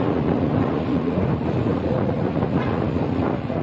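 Tour bus driving on a wet road, heard from inside the cabin: a steady rumble of engine and tyres with a low droning hum that wavers slightly in pitch.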